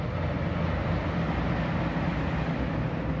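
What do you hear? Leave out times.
JR Shikoku 2700 series diesel train running across a steel truss river bridge.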